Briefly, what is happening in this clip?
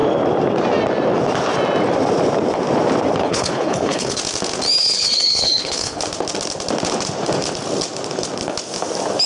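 New Year's Eve fireworks: a dense, continuous barrage of firecracker bangs and crackling rockets.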